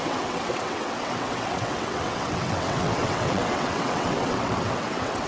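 Soapy water sloshing and squelching in a plastic bucket as a knitted wool piece is squeezed and rubbed by hand to felt it; a steady, even wash of sound.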